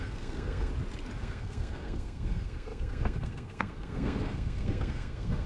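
Wind buffeting the microphone with a steady rumble as a mountain bike descends a wet trail. Occasional sharp knocks and rattles of the bike over the ground come through, a few of them clustered around the middle.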